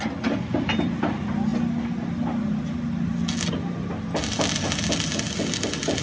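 Stick arc welding on a steel tractor front blade: the arc strikes a little over halfway through and then crackles and sizzles steadily. Before it, a low steady hum with scattered knocks.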